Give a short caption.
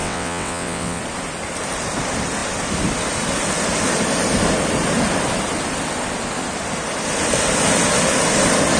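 Sea waves washing in over rocks at the foot of a stone ledge and breaking.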